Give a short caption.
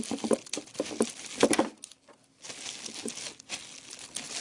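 Plastic packaging bag crinkling and rustling in irregular bursts as it is pulled and worked at, with brief pauses; the bag is proving hard to open.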